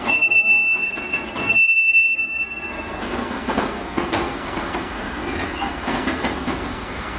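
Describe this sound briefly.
Long freight train of container wagons rolling past, steady rumble of wheels on rail with rail-joint clicks.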